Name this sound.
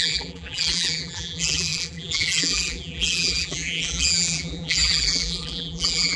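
budgerigar chick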